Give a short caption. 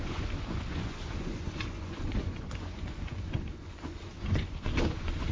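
Mountain bike ridden along a trail: wind buffeting the handlebar-mounted camera's microphone as a steady low rumble, with the bike rattling and knocking over bumps in scattered sharp clicks.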